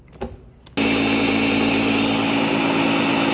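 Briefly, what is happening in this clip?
Countertop blender pulsed in a few short bursts.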